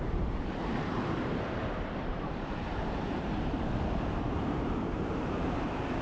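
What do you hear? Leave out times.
Surf breaking and washing up the sand in choppy seas, with wind buffeting the microphone as a steady low rumble.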